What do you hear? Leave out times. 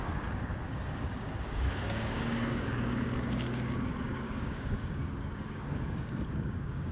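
Wind buffeting a chest-mounted action camera's microphone while cycling, a steady low rumble.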